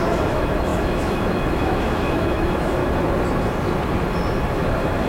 Flushing Meadows Corona Park, Queens, NY, USA - Panorama Of The City Of New York 1
Standing under the flight path of a model plane landing and taking off from a model LaGuardia Airport in the Panorama of The City of New York Exhibit in The Queens Museum
4 March 2017, 14:45